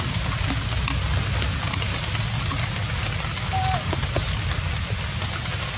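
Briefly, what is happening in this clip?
Steady rain falling, an even hiss over a low rumble.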